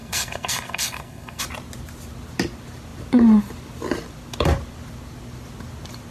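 Pump spray bottle misting the face in four quick hissing sprays. After them come a couple of light taps, a short falling hum from a person, and a sharp knock, the loudest sound.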